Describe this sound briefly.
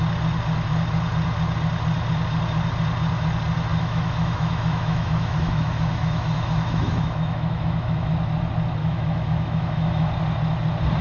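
Diesel railcar engine idling with a steady low hum.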